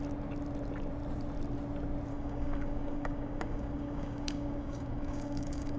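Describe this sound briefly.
Close-miked chewing of sauce-coated Korean fried chicken (yangnyeom chicken): wet clicks, squishes and light crunches scattered throughout, over a steady low hum.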